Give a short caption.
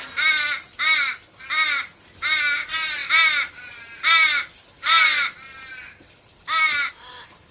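A recently fledged Australian raven begging with wailing calls.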